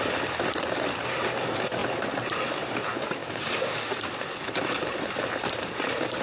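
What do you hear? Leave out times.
A person crawling on their belly across stone paving, clothing and body scraping and rustling on the stones in a steady scratchy shuffle dotted with small clicks.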